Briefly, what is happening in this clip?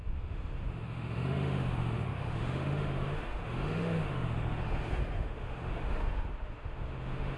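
Motorcycle engine running at low speed in city traffic, its pitch rising and falling a few times as it slows and pulls away, with a few brief knocks.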